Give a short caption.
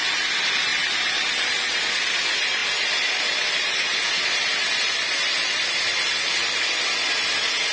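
Band sawmill blade cutting lengthwise through a dry teak log: a steady, even hiss of the blade in the wood over the running machine.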